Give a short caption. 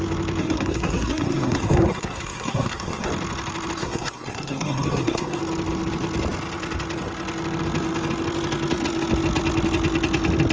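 1986 Yamaha Tri-Z 250's two-stroke single-cylinder engine idling steadily.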